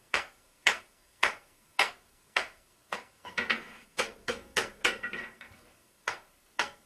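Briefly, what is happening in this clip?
Hand hammer striking a red-hot steel axe head on an anvil, forging it to final shape.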